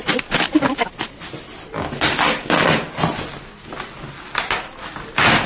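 Corrugated cardboard being torn open and plastic wrapping crinkling under hands: a run of crackles and scrapes, then rustles, with the loudest rustle near the end.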